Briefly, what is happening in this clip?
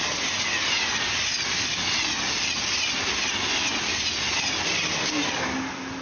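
Two coupled TGV Atlantique high-speed trainsets approaching and passing at speed.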